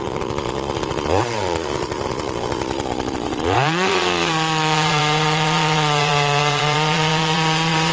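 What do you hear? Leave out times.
Solo 6651 two-stroke chainsaw running unevenly at low speed.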